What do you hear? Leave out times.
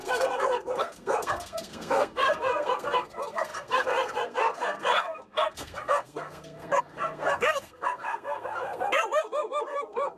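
Many caged dogs barking and yelping at once, short sharp calls mixed with longer wavering ones, overlapping without let-up.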